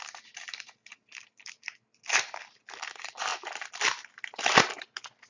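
A 2011-12 Panini Contenders hockey card pack's wrapper being torn open and crumpled by hand: a run of irregular crinkling and tearing, loudest about two seconds in and again about four and a half seconds in.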